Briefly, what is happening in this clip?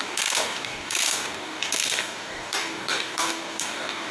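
Ratchet head of a torque wrench clicking in short runs as it is swung back and forth, tightening the camshaft sprocket bolts to 35 foot-pounds.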